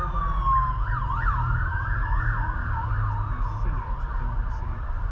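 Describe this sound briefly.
Emergency vehicle siren wailing.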